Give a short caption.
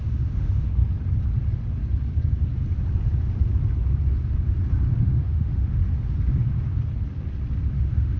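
Steady low rumble of a Quicksilver 555 motorboat under way at slow speed: its outboard engine, with wind on the microphone.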